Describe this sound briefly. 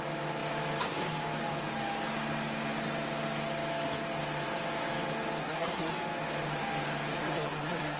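SANY SY37 RZ5 truck-mounted concrete pump running under load.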